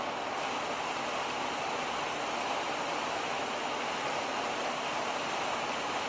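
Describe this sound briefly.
Steady driving noise of a 1985 Hobby 600 motorhome on a Fiat Ducato base cruising at about 90 km/h: an even rushing of road and wind noise with a faint steady engine hum underneath.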